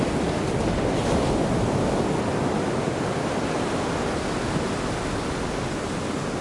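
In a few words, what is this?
ocean waves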